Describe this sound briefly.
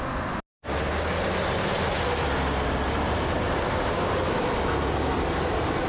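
Steady traffic and road noise while moving along a busy city road: a continuous low rumble of engine and wind with a constant hiss.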